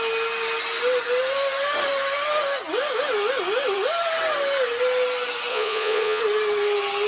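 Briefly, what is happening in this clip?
Rotary buffer with a foam pad spinning against a car's clear coat, polishing it with a fine-cut cleaner compound; its motor whine wavers up and down in pitch as the pad is pressed and moved over the paint.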